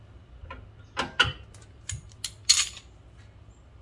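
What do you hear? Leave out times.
Ratchet wrench clicking in short bursts with pauses between, as brake caliper bracket bolts are run in, mixed with scattered metal clinks and knocks.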